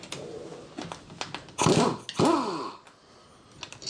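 Brake caliper bolt being undone with a socket wrench while a spanner holds the nut: a few light metal tool clicks, then about halfway through two short, loud pitched sounds that fall in pitch.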